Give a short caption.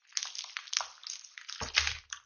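White slime packed with blue foam beads being squeezed, pressed and stretched by hand close to the microphone.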